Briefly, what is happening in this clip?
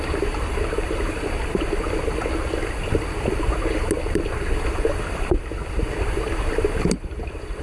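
A shallow woodland creek trickling over rocks: a steady, gentle babble of water at a mere trickle, with occasional sharp clicks scattered through it.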